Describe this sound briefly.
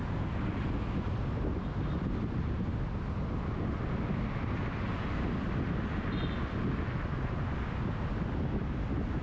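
Steady rumble of busy road traffic heard while moving through it.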